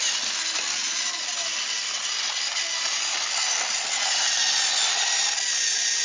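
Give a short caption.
Battery-powered TrackMaster Thomas toy engine running.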